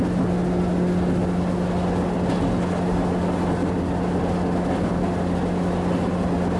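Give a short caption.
Interior running noise of a JR West 105 series electric train at speed: a steady rumble of wheels on rail with a constant low hum.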